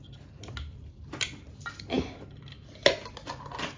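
Clicks and knocks of a peanut butter jar being opened by hand: the screw lid twisted off, then a metal spoon handled against the jar. A few scattered sharp clicks, the loudest about three seconds in.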